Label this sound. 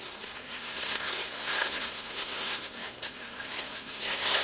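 plastic wrap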